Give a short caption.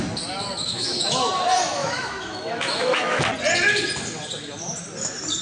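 Live basketball play in a gym: the ball bouncing on the court with scattered thuds, under players' and spectators' voices calling out.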